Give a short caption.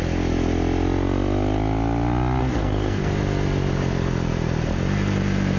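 Husqvarna Vitpilen 401's single-cylinder engine under way, heard from the rider's seat. The revs fall off and climb again several times as the throttle is closed and reopened through a string of bends.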